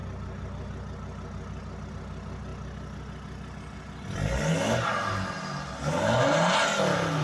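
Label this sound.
diesel engine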